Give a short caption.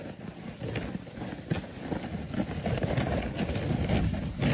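A sled sliding down a packed-snow trail: a steady scraping rumble of the sled over the snow with frequent small knocks from bumps, growing louder as it picks up speed.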